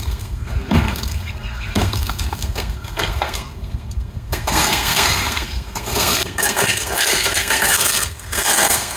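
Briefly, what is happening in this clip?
Shovels scraping and scooping a pile of broken brick and clay roof-tile rubble, the shards clinking and crunching against each other.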